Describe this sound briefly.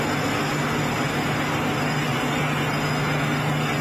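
A red-hot forged steel ring being quenched in a water tank: the water boils and hisses steadily around the hot metal, with a steady low hum underneath.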